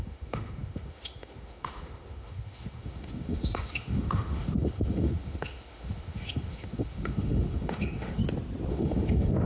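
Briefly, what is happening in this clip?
Pickleball paddles striking a hard plastic ball during a rally: a string of sharp, isolated pops, with short high squeaks from shoes on the court.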